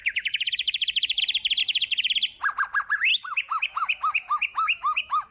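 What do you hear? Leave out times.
White-rumped shama singing.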